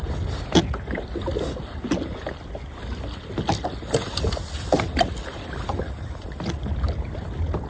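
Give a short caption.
Small boat rocking on the water: water slapping the hull with many irregular knocks and clicks over a steady low wind rumble.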